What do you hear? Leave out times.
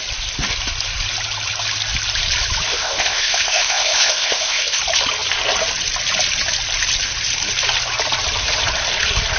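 Water pouring steadily from an open pipe and splashing onto a concrete trough and over a raw chicken held in the stream.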